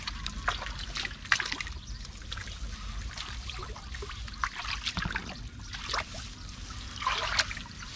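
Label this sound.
water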